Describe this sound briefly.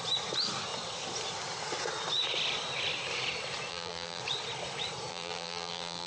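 Outdoor dusk ambience: small birds chirping in short, quick notes over a steady distant background hum.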